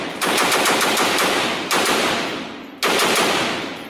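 Rapid gunfire from an AK-pattern rifle in an indoor range. A fast string of shots comes about five a second from about half a second in, then one more near two seconds and a final shot about three seconds in, each ringing off into a long echo.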